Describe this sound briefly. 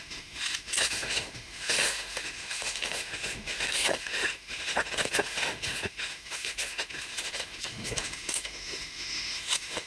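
Small metal scissors snipping through folded paper in a string of short, faint, crisp cuts at an uneven pace, with light paper rustling between the snips as small crescent-shaped notches are cut.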